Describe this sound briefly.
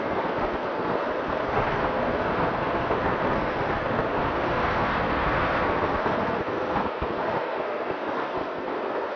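Airflow rushing over the onboard camera of an electric AR900 RC plane in flight.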